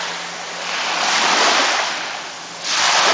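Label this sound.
waves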